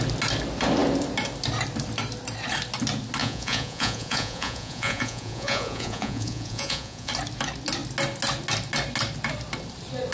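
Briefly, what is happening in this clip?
Bolinhos de chuva (batter fritters) frying in hot oil in an aluminium pot: a steady sizzle, with repeated sharp clicks and scrapes from a metal utensil against the pot as the fritters are turned.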